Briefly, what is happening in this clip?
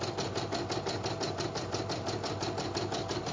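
CNY portable computerized embroidery machine stitching steadily at an even, rapid rate, needle and hoop drive clicking in a constant rhythm as it runs a test design after servicing.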